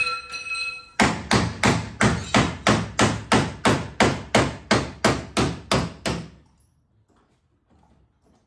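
Panel-beating hammer striking the sheet metal of a car's rear wheel arch: a steady run of about fifteen blows, roughly three a second, each ringing briefly, stopping about six and a half seconds in. A short ringing tone comes just before the first blow.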